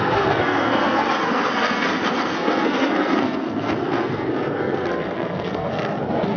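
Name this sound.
jet aircraft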